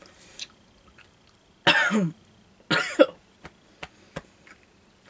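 A person coughs twice, about a second apart, each cough short and harsh with a little voice in it, followed by a few faint small clicks.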